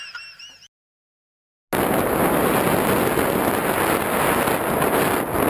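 Loud, steady wind rushing and buffeting over a camera microphone during a tandem skydive under an open parachute. It cuts in abruptly about two seconds in, after a moment of dead silence.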